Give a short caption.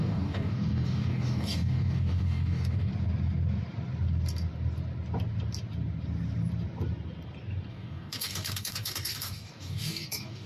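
Light metallic clinks and rattles of small diesel injection pump parts being handled and fitted.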